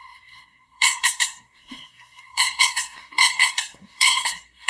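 A rubber squeaky dog toy squeezed by hand in quick runs of two to four squeaks, about five runs in all, each squeak on one high, unchanging pitch.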